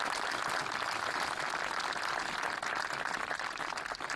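Crowd of guests applauding, the clapping slowly dying down.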